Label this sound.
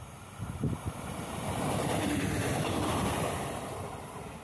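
train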